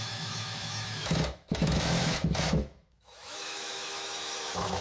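Cordless drill driving screws in from the back of a wooden vanity front. A steady motor whine runs for about a second, then come two louder, rougher spells, a short pause, and another steady run.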